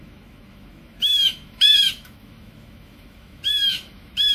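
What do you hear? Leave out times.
Blue jay giving about thirty harsh 'jay' jeer calls in bouts of two to eight, with short pauses between bouts. This is the scolding alarm call blue jays use to mob a predator such as a cat.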